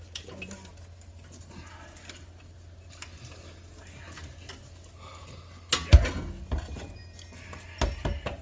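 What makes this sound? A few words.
transmission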